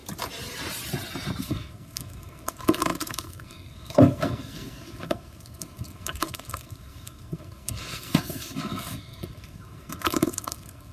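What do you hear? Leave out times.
Thick, wet Comet-and-Pine-Sol cleanser paste being stirred and pressed through a metal mesh strainer: intermittent soft squishing and scraping. Two sharp knocks stand out.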